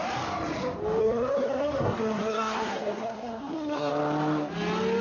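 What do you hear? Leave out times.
A series of high-performance supercar engines revving and accelerating hard. Their pitch climbs, drops back at each gear change and climbs again, several runs in a row.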